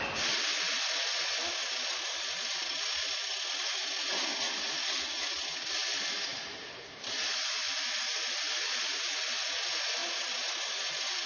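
A power tool running with a steady high-pitched hiss. It breaks off for a moment about six and a half seconds in, then starts again.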